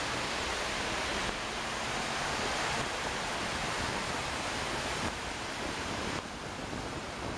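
Steady road noise of a moving car heard inside the cabin: an even hiss of tyres on the road over a low engine rumble, a little quieter in the last couple of seconds.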